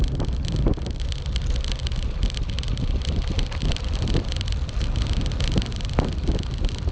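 Wind buffeting the microphone of a camera on a moving gravel bike, a steady low rumble, with the crunch and rattle of tyres rolling over a gravel track.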